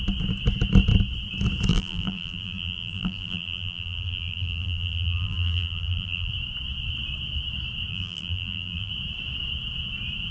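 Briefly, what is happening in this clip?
Spring peepers in full chorus: many high, piercing peeps blending into one continuous shrill ring.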